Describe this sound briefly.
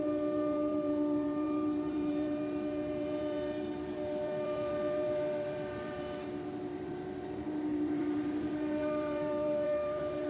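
9 kW ATC spindle of a CNC router running at speed and cutting door-profile grooves into cabinet door panels: a steady tonal whine with overtones over a noisy cutting and dust-extraction hiss. The pitch and level shift slightly now and then as the cut moves along.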